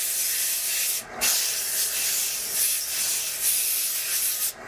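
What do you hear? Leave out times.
Sandpaper hissing against a segmented wooden blank spinning on a wood lathe, with the lathe motor's low hum underneath.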